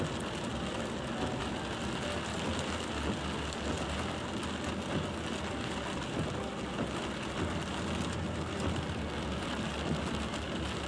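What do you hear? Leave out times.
Heavy rain pelting a moving car, heard from inside the cabin, over the steady hiss of tyres on a flooded road and the low hum of the engine.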